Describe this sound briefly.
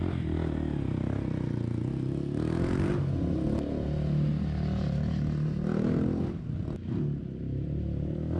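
Yamaha Y16 motorcycle's single-cylinder engine on a test ride, its revs rising and falling with the throttle.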